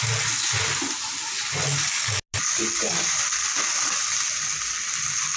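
Chow mein noodles sizzling as they are stir-fried in a two-handled wok, with the scrape and stir of wooden sticks. The sizzle cuts out for a split second about halfway through.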